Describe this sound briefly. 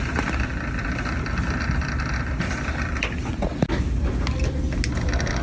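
Steady low rumble of shop background noise, with scattered clicks and knocks of a handheld phone being moved and handled.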